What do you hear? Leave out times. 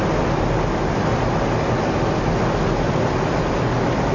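Steady, loud machinery noise of a ship's engine room: a dense, even hiss over several low, steady hums, with no change in rhythm.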